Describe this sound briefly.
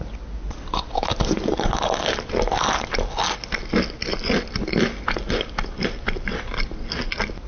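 Close-miked eating of Dickmann's chocolate-coated marshmallows: the thin chocolate shell crackles and crunches as it is bitten and chewed, with softer chewing between the bites. There are three bursts of louder crunching.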